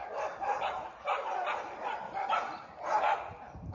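Dog barking in a rapid, repeated run, two or three barks a second, at a house gate.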